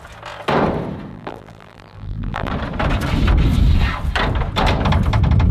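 Knocks and rattles of a fiberglass extension ladder with aluminium rungs being carried and set up against a wooden barn wall, heaviest in the second half, over a low rumble of handling.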